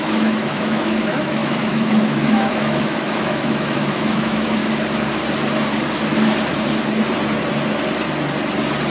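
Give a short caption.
Tohatsu outboard motor running steadily as it pushes the boat along at speed, with the rush of churning water from the wake.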